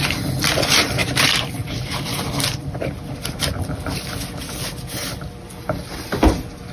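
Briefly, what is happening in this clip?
Paint-pouring turntable spinning with a canvas on it: a steady whirring hum that slowly fades as the spin coasts down, with a few light clicks along the way.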